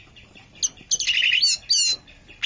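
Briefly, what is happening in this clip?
Orange-headed thrush singing.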